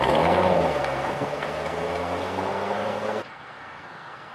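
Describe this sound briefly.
2017 Corvette Grand Sport's 6.2-litre V8 through its quad-tip exhaust, revved hard and falling back toward idle.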